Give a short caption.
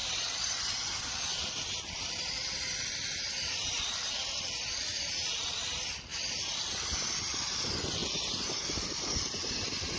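A 12-volt cordless polisher running steadily.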